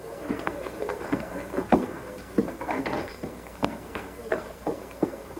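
Footsteps of two men walking across a hard floor: a dozen or so sharp, uneven knocks over a faint steady hum.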